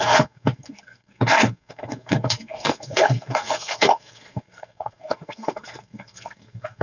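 Shrink-wrap being slit and torn off a 2016 Topps Strata baseball card box and the box opened, a run of short crinkling, tearing bursts. They are densest through the first half, then give way to lighter rustles and clicks as the box is opened and a foil pack drawn out.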